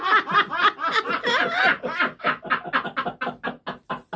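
A man and a woman laughing hard, high-pitched at first, then settling into quick ha-ha pulses, about five a second, that die away near the end.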